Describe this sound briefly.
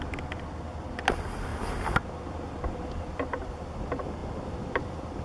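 Distant steady drone of the twin EMD WDG-4 diesel locomotives hauling the freight train.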